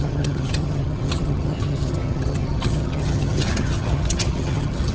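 Steady low rumble of the ferry Osaka II's engines heard inside the ship while under way, with scattered light clicks and clinks on top.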